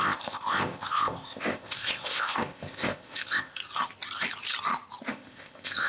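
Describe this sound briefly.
Close-miked crunching and chewing of freezer frost: a dense run of crackly crunches, with a few heavier bites spread through.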